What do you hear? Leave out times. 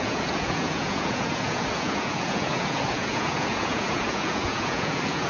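A shallow stream running over rocks.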